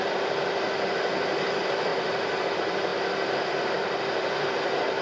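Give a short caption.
Metal lathe taking a steady turning cut, an insert tool feeding along a spinning metal shaft to turn it down to a bearing diameter. The machine's steady hum and the cut's hiss run evenly without a break.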